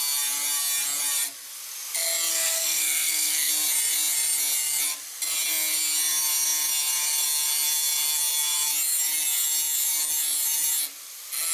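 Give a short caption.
Handheld angle grinder with an abrasive disc grinding steel: a loud, steady hiss over the motor's whine, the pitch wandering as the disc bites, broken by about seven brief dips where the disc comes off the work.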